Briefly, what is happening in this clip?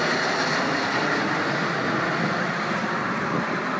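A jet aircraft passing overhead.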